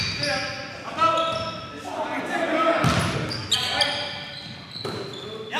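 Live basketball game in a gym: a ball bouncing on the hardwood, high-pitched sneaker squeaks on the floor, and players' calls, all echoing in the hall.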